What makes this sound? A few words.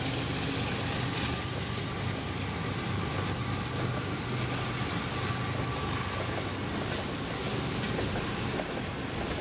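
freight train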